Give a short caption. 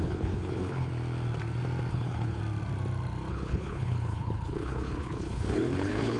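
Small dirt bike engine running, its pitch rising and falling as the throttle is opened and closed, with several quick revs.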